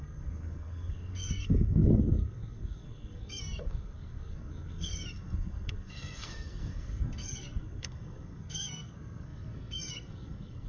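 A bird calling over and over, a short cry that falls in pitch, repeated about every second and a half, over a steady low rumble. A low thump about two seconds in is the loudest moment.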